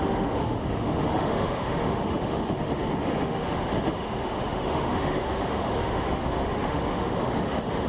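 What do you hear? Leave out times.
Wind rushing over a GoPro's microphone during a fast downhill ski run, mixed with skis scraping over groomed snow; a loud, steady rush that swells and eases a little with the turns.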